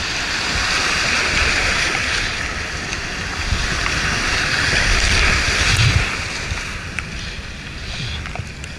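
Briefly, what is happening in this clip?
Kayak paddle strokes splashing and water rushing past the hull as a kayak runs a river rapid.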